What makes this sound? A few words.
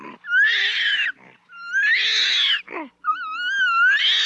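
animal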